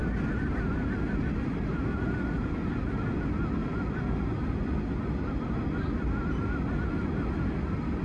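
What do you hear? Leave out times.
Hanshin 9300 series electric train running at speed, heard from inside the driver's cab.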